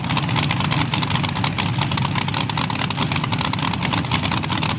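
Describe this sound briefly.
Drag-racing engines at the starting line, the dragster's injected engine idling with a rapid, lumpy pulse.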